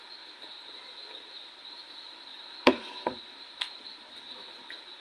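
Steady high chirring of crickets, with a sharp knock about three seconds in, a second knock just after and a fainter click, as a plate is set down on a hard surface.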